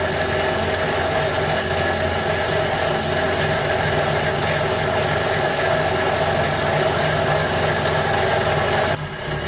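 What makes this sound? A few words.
bench grinder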